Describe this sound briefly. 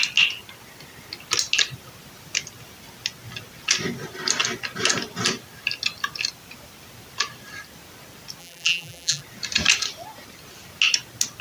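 Scattered light clicks and knocks from a graphite spinning reel being turned over and handled, its handle and body parts clicking.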